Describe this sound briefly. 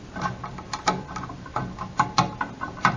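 Lead screw being spun by hand as it threads through a nut block, giving irregular mechanical clicking and ticking that comes in spurts with short pauses between.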